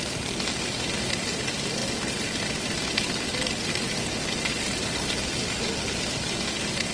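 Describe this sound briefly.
Water spraying from a standpipe and falling like rain onto porous Flexi-Pave pavement: a steady hiss of droplets striking the surface, with faint scattered ticks.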